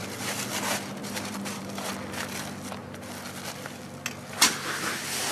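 Aluminium sandbagging shovel digging into a pile of gritty sand and filling a woven sandbag: scraping and rustling of sand and bag fabric, with one sharp thud about four seconds in. A steady low hum runs underneath.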